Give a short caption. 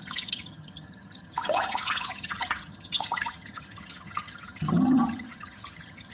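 Close-miked water dripping, trickling and splashing in irregular small spills, the water sounds of an ASMR hair wash.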